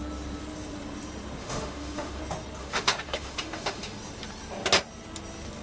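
Cast-iron bungeoppang (fish-shaped bread) molds clicking and clanking as they are closed, turned and opened, over a steady low hum. The clanks come in a quick cluster about two and a half seconds in, with the loudest about four and a half seconds in.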